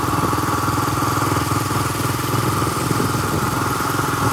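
Motorcycle engine running steadily while riding along, an even stream of firing pulses with no revving or change in pitch.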